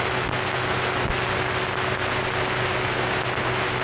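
Steady hiss and a faint steady hum of an old optical film soundtrack, with a few scattered clicks and pops.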